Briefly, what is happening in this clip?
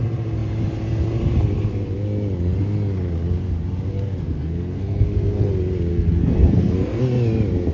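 Sport motorcycle engine revving up and down as the rider works the throttle through stunt riding.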